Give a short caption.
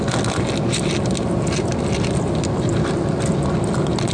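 Two cats eating dry kibble and wet food from plastic bowls: irregular crunching and chewing with small clicks.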